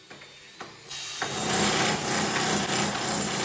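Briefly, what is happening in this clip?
Angle grinder cutting into a steel stair railing, the wheel screaming against the metal.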